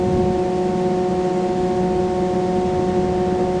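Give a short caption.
A steady hum made of several fixed tones over a low rumble, unchanging throughout.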